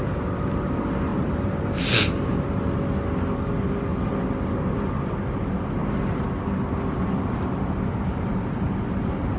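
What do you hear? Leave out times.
Interior of a Transperth Bombardier and Downer Rail B-series electric multiple unit carriage running at speed: a steady rumble of wheels on rail under a constant electric hum.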